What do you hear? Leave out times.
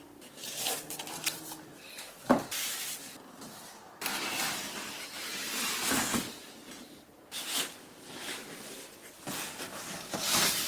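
Unboxing: a box cutter slicing packing tape on a cardboard carton, tape tearing, and cardboard flaps and plastic wrapping rustling and crinkling, in a string of short noisy swipes and knocks.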